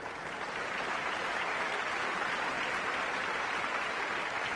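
Large theatre audience applauding steadily after a punchline.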